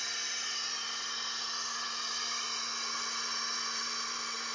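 Air-driven pilot ladder winch running: the pneumatic motor turns the winch through its gearbox with a loud steady hiss of air and a steady hum under it, lowering the combination ladder.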